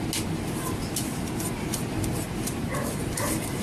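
Tarot cards dealt and laid out on a glass tabletop: a few light clicks as cards are set down, over a steady low background hum. A few faint short pitched sounds come near the end.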